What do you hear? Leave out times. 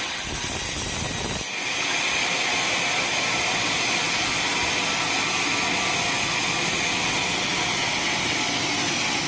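Sawmill band saw running and cutting lengthwise through a coconut-palm (glugu) log.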